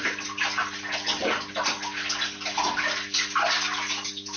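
Hands being washed under a running kitchen tap: water splashing unevenly over the hands as they rub, easing off near the end.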